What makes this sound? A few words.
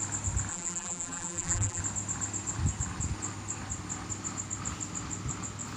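cricket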